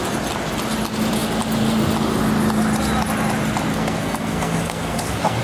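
Horse hooves clip-clopping on a paved street, with traffic noise and an engine hum that steps down in pitch about halfway through.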